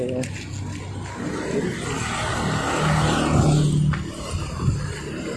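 A road vehicle passing close by, its noise swelling for about three seconds and then quickly dropping away.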